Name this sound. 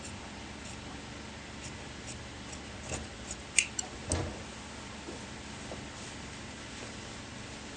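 fabric rustling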